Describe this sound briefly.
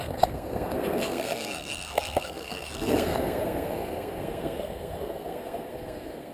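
Shallow water sloshing and splashing around a wading angler, with fabric rubbing against the camera and a few sharp knocks.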